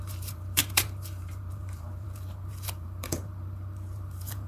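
Tarot cards being handled and laid down on a wooden table: a handful of separate sharp snaps and taps spread through a few seconds of quiet.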